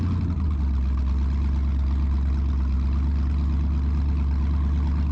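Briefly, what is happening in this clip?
A speedboat's inboard-outboard (sterndrive) engine idling steadily, with water spitting from its transom exhaust pipes. The engine is run at the dock to draw fresh lake water through its cooling system and flush out salt water.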